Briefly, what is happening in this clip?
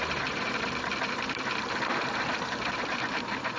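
Audi S8's 5.2-litre V10, running cold, heard from inside the cabin.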